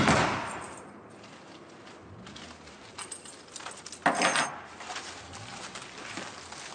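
Two sharp bangs about four seconds apart, each dying away over half a second, with faint footsteps and rustling between. The first fits the front door being shut.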